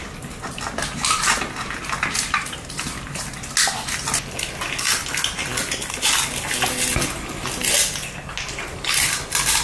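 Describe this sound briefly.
40-day-old Shih Tzu puppies eating dry kibble from stainless steel bowls: irregular clinks and scrapes of kibble and teeth against the metal, with chewing.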